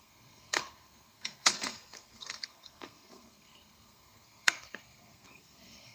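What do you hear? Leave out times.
A few scattered light clicks and taps from a wooden beehive frame being handled while a beeswax foundation sheet is worked in between its wires.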